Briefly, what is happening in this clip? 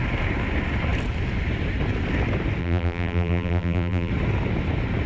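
Loud, steady wind noise on the microphone of a camera carried on a road bicycle during a race.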